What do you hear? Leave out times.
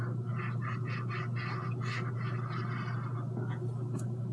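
Cotton swab and fingertips rubbing across an oil-painted canvas, wiping paint off the underpainting.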